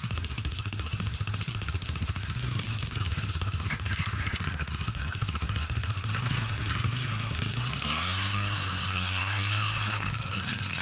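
ATV engine running at low revs with a steady throb, then picking up revs about seven and a half seconds in as the quad pulls away along the slushy track.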